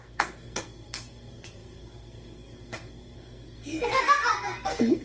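Children's hand claps in a clapping game: four quick sharp claps in the first two seconds and one more about three seconds in. A child's voice and giggling follow near the end.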